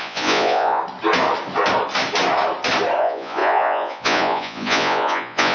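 Slowed-down recording of a boy yelling and banging on a computer keyboard: drawn-out shouts broken by repeated hard knocks about twice a second.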